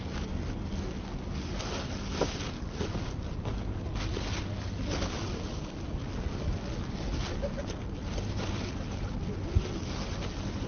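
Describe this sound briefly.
A white plastic bag rustling and crinkling in repeated bursts as it is handled while gear is packed up.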